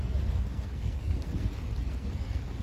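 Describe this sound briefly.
Wind buffeting the microphone aboard a moving boat: an uneven, gusting low rumble with the boat's running noise and water beneath it.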